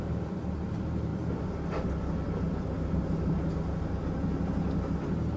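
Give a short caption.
Boat engine running steadily at low speed, a constant low hum.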